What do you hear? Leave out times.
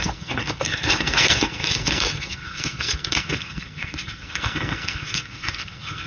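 Banknotes and the binder's plastic cash pockets rustling and crinkling as money is handled and tucked into a budget binder and its pages are turned.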